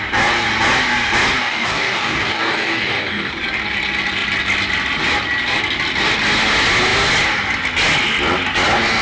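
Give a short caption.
Car engines revving hard and constantly rising and falling in pitch as the cars spin in circles for the crowd.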